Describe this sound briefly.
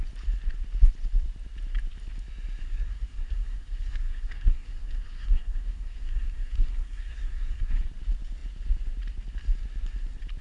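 Footsteps on a snowy road heard through a body-worn action camera: a steady run of low thumps, with faint crisp ticks above them.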